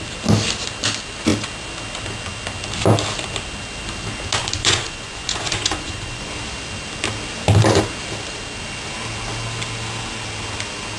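Irregular small clicks and taps of metal wire and glass beads being handled and wrapped by hand, with a short clatter about seven and a half seconds in.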